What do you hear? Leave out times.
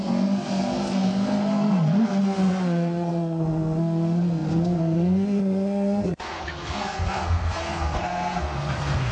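Rally car engine running hard at high revs, its pitch dipping and climbing with lifts and gear changes.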